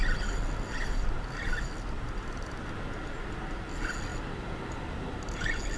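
Short scraping clicks of a spinning reel and rod being handled, about five in all, over a low steady rumble.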